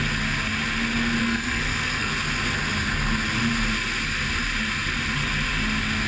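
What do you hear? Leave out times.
Toyota Starlet rally car at speed on a snow-covered stage: the engine runs hard at a fairly steady pitch that shifts a little as the throttle changes, over a constant rush of road and wind noise.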